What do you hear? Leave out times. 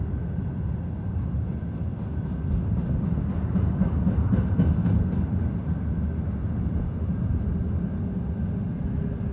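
Freight train of railway tank cars rolling past, a steady low rumble of steel wheels on the rails.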